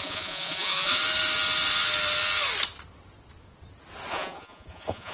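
Cordless drill boring a pilot hole through the plastic rear bumper. The motor's whine rises in pitch a little under a second in, then cuts off abruptly about three seconds in, followed by faint handling rustles and a click.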